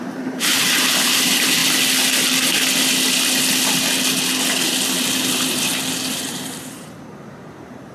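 A single knife cut on a wooden cutting board, then water at a rolling boil in a pot, a steady bubbling hiss, as fish skin in a mesh strainer is blanched in it. The bubbling runs for about six seconds and fades out near the end.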